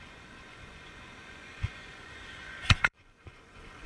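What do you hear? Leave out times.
Fat bike's wide tyres rolling along a paved path with a steady hum.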